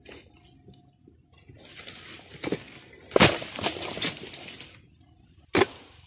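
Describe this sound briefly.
A long-handled harvesting blade chopping into an oil palm's fronds and fruit stalks: about five sharp chops.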